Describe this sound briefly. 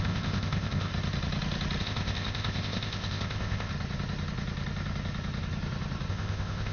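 Polaris side-by-side UTV engines idling steadily while the vehicles sit stopped in a line.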